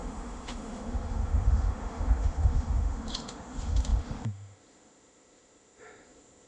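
Insects chirring steadily in a summer meadow: a thin high tone with faint repeating chirps, under a low rumble. About four seconds in, everything cuts off abruptly to near silence.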